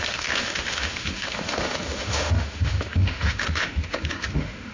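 Dry Quikrete quick-setting concrete mix pouring from a paper bag into a plastic flower pot: a gritty hiss of gravel and powder that stops about two and a half seconds in. A few dull knocks and scrapes follow as the pot and the plastic tube inside it are handled.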